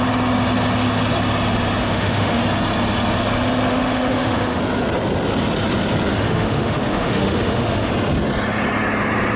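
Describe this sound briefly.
John Deere articulated four-wheel-drive tractor's diesel engine running steadily as it pulls a planter.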